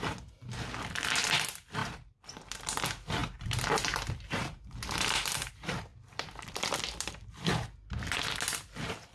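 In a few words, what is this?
slime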